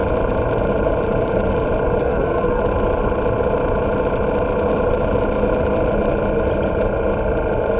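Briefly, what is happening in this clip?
Motorcycle engine running steadily while riding along at road speed, its engine freshly overhauled.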